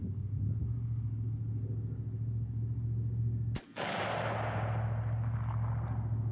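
A single sharp gunshot about three and a half seconds in, followed by a rolling echo that dies away over about two seconds, over a steady low hum.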